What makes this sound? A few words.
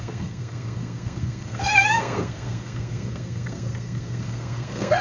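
cat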